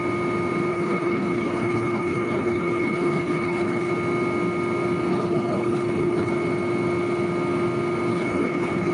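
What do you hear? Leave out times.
Steady drone of an aircraft in flight, heard from inside its cabin, with several constant whining tones over the engine and air noise.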